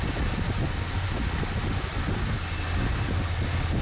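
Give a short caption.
1972 Chevelle wagon's engine running at a steady idle, a continuous low hum with an even pulse.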